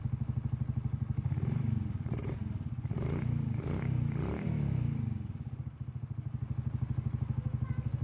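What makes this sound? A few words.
motorcycle engine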